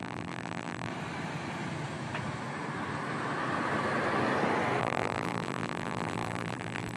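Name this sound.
truck engine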